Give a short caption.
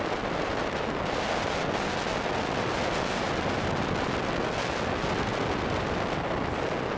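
Loud, steady wind noise buffeting the microphone, mixed with the rush of water along the hull of a Hunter 27 sailboat under sail in a fresh breeze.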